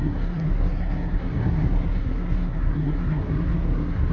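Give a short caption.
Doosan DL250 wheel loader's diesel engine running steadily, heard from inside the cab, with a faint whine that rises and falls now and then.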